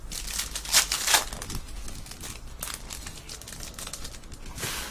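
Foil trading-card pack being torn open by hand, its wrapper crinkling and rustling, loudest about a second in, with another burst of crinkling near the end.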